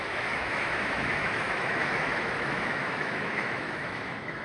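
Audience applauding: a dense wash of many hands clapping that swells and then fades toward the end.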